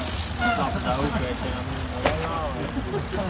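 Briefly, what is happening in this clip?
Mountain bike rolling close past over grass.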